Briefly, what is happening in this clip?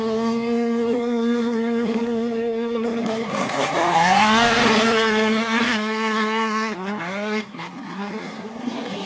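Several 49cc two-stroke dirt bike engines racing past at high revs, their pitch climbing and dropping as the riders accelerate and shift.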